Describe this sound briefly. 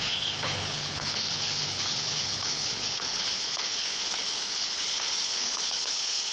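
Garlic, onion and shrimp paste (bagoong alamang) frying in hot oil in a wok: a steady sizzle with scattered pops and crackles.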